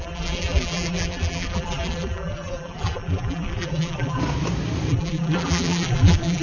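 A dish clinks down on a wooden table at the start, with a few more light knocks later, over a steady low rumble and faint voices in the background.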